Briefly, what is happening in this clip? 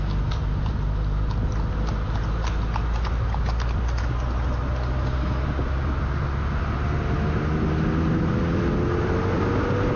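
Car engine and road noise heard from inside a moving car, a steady low drone.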